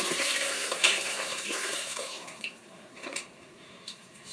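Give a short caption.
Tap water running into a vessel while roasted rice and moong dal are rinsed by hand, with a few clinks of the pot.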